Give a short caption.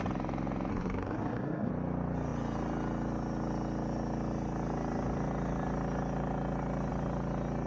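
An engine running steadily at one constant speed, a low hum that holds the same pitch and level throughout.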